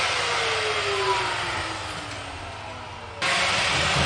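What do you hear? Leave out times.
Handheld electric power tool cutting into the steel bars of a cage.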